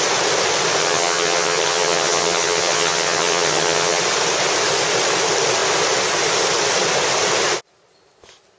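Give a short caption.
River water rushing through a rapid.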